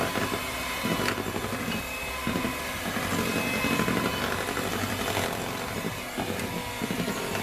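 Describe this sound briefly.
Philips electric hand mixer running, its beaters churning through thick cake batter with a steady motor whine.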